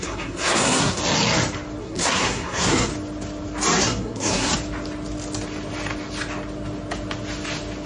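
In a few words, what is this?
cloth wiping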